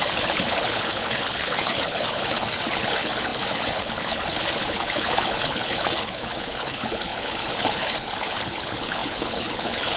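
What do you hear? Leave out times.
Small mountain stream running and splashing over mossy boulders in a steady rush of water.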